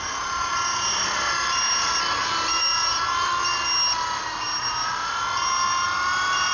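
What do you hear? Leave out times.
WLtoys V912 RC helicopter's electric rotor motor whining, its pitch wavering as it flies in close.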